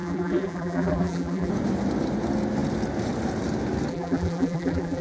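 Several Brisca F1 stock cars' V8 engines running together as the cars circulate the track, a loud, steady mass of engine noise.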